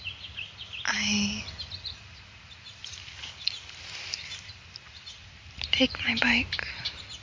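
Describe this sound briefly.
Wind buffeting the microphone, a steady low rumble, with faint bird chirps over it.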